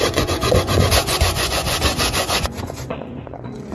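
Sweet potato being grated by hand on a stainless-steel box grater: a quick, even run of rasping strokes that stops a little under three seconds in.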